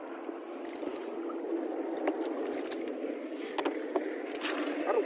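Water sloshing and dripping as a cast net full of tilapia is hauled out of shallow pond water, with a few sharp knocks near the end as the net and fish drop into a plastic tub.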